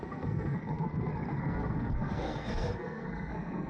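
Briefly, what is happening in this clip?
Muffled underwater noise heard through a GoPro's housing.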